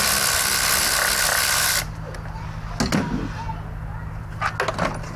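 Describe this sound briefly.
Power ratchet spinning out a 10 mm bolt on a car's air box.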